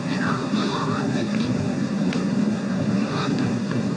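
Soft breathy mouth sounds and small clicks from a person signing, with one sharp click a little past halfway, over a steady low hum.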